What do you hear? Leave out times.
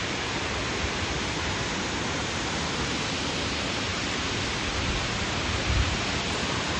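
Amicalola Falls, a tall cascading waterfall, with its water rushing in a steady, even, soothing hiss.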